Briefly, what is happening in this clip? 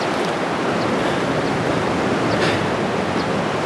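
Steady rush of flowing water, with a few faint clicks of footsteps on loose stones.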